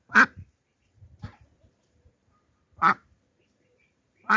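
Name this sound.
duck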